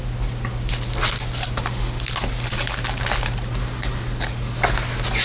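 Hardcover picture book being opened and handled: its cover and pages crinkle and rustle in a run of short, scattered crackles, over a steady low electrical hum.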